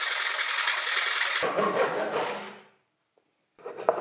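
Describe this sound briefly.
A flexible flush-cut hand saw sawing through a plywood frame post in steady rasping strokes.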